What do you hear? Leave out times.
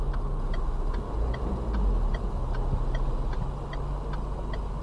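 Car's indicator flasher ticking steadily inside the cabin, with evenly spaced ticks over a low engine and road hum.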